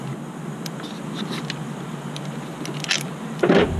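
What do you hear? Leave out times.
Hand tools working on the engine: scattered metal clicks and clinks of a ratchet and spark plug socket.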